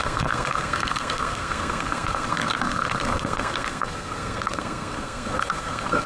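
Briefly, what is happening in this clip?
Rain pattering and ticking on a camera's waterproof case, heard muffled, over a steady hiss.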